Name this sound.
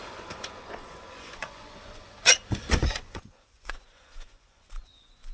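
door, footsteps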